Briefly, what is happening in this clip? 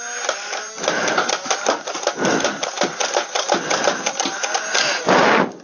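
Nerf Modulus motorized flywheel blaster whirring and firing foam darts.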